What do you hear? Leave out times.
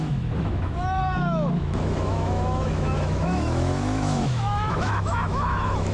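Polaris RZR turbo side-by-side's engine, heard from inside the cab, revving up and falling back again and again as it is driven along the trail.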